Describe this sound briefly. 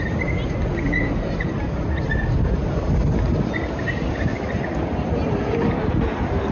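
Open-air ambience of a large city square: a steady low rumble of wind on the microphone, with faint distant voices of passers-by.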